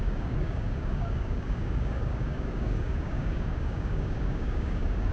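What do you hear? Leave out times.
Steady city street ambience: a low, even hum of distant traffic with faint voices, and no single event standing out.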